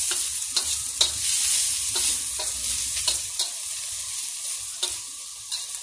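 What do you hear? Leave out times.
Chopped garlic and ginger sizzling in hot oil in a metal wok, with a steady hiss and a spatula repeatedly scraping and clicking against the pan as it is stirred.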